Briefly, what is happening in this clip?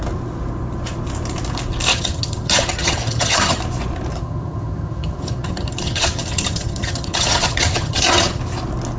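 Panini basketball card packs being torn open.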